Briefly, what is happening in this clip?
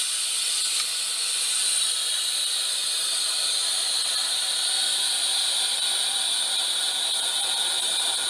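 Vintage air compressor running: its gasoline engine drones steadily.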